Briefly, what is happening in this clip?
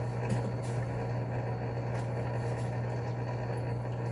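Steady low hum and bubbling of running aquarium filtration, with a few faint light ticks of plastic fish bags being handled.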